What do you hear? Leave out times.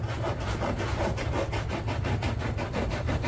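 A bare hacksaw blade, held in the hand, sawing through seat-cushion foam in quick back-and-forth strokes to cut away the old, damaged foam.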